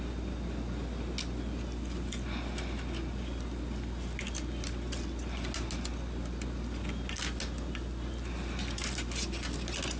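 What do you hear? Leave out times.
Scattered small clicks and taps from handling the small metal parts of a disassembled iPhone 6s front screen assembly.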